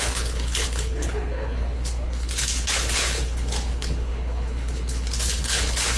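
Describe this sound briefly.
Trading-card pack wrappers being torn open and crinkled, in irregular short crackly bursts, over a steady low electrical hum.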